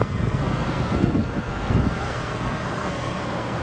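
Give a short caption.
City street traffic noise with wind buffeting the microphone.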